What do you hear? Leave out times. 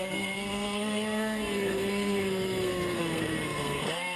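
Two-stroke racing kart engine, heard from on board the kart, running at high revs. Its pitch holds high and sags slowly.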